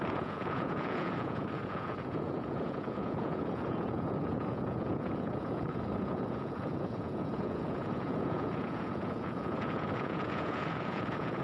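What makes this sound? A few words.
vehicle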